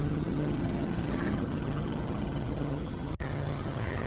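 A car's engine running close by, a steady low hum, which cuts off abruptly a little over three seconds in and gives way to quieter outdoor background noise.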